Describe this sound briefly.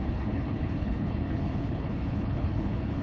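Cabin noise of an Airbus A350-900 on final approach, heard beside the wing: a steady rush of airflow and the low rumble of the Rolls-Royce Trent XWB engines with a faint whine.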